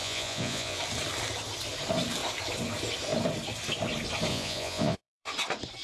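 Water spinach sizzling and bubbling in a hot wok just after water has been added, a steady hiss as it is stirred. Near the end, after a break, a few short clinks.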